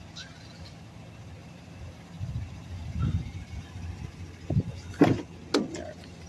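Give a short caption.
Low steady hum of a running Chevrolet Express van.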